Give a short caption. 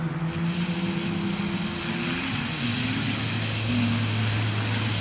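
Audi A3 quattro driven hard on a wet track: its engine note climbs again and again as it accelerates through the gears, with stretches of steady engine note between. There is a hiss of tyres on the wet surface, and sudden jumps where separate passes are cut together.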